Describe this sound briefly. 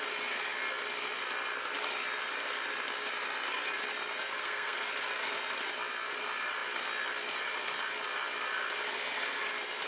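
Cuisinart electric hand mixer running steadily on its lowest speed, a constant motor hum as its beaters work flour into cake batter.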